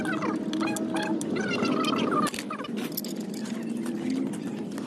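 Scattered light metallic clinks and rattles of small metal parts being handled, over a faint steady hum.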